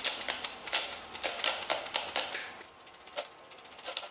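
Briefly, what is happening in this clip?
Beer bottle cap spun on a twisted string as a whirligig saw, its spinning edge grinding against chocolate in a rapid, irregular run of sharp clicks and ticks over a hiss.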